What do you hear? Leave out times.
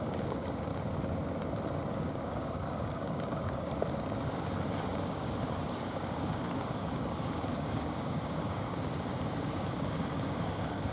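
Steady rush of sea surf and wind, with a faint drone of outrigger fishing-boat engines running offshore.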